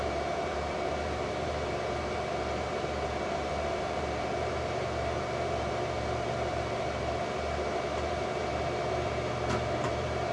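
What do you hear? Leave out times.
Desktop PC running, its fans humming steadily.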